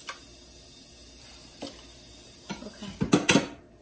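A couple of small clicks, then a quick run of loud knocks and clatter about three seconds in, as stuck frozen items are worked loose by hand inside a refrigerator's freezer.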